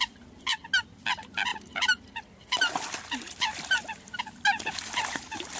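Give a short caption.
Coots calling.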